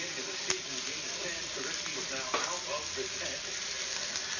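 Cubed beef sizzling on a hot flat griddle plate, a steady frying hiss, with a sharp click near the start and another near the end.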